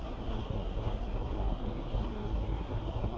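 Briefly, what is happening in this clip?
Steady rushing noise of turbulent water from a power plant's warm-water outflow, with wind buffeting the microphone.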